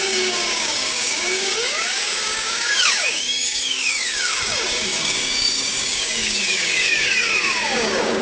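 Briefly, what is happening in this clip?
Band saw running and cutting lengthwise through a wooden hammer handle fed on a miter-gauge sled. A steady whine.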